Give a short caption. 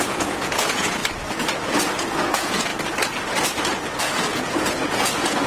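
Fish-sorting machine running as a stream of Japanese anchovies slides off its rack of round bars and pours into metal trays: a loud, dense clatter of countless small taps over a steady rush.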